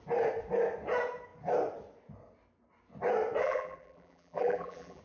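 A dog barking repeatedly: a quick run of four barks, two more about three seconds in, and a last one a little before the end.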